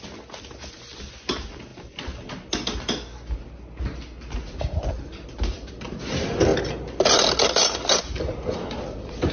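Clinks and clatter of kitchen things being handled: scattered light clicks and knocks, with a loud run of sharp clattering about seven seconds in.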